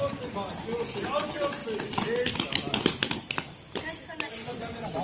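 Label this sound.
footsteps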